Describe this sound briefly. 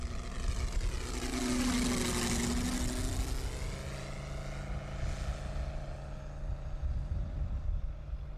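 Engine of a large-scale radio-controlled model biplane (Moki 250 cc) running steadily in flight.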